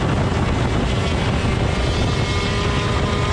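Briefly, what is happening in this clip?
125cc two-stroke shifter kart engine running hard at racing speed, its note drifting slowly up and down.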